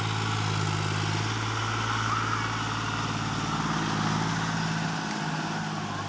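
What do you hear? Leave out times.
John Deere 5050D tractor's three-cylinder diesel engine running steadily under load as the tractor drives through paddy-field mud and climbs the bank out of the field.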